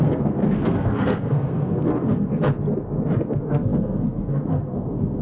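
A loud, continuous thunder-like rolling rumble from the sky, with sharp cracks and crackles breaking through it several times a second.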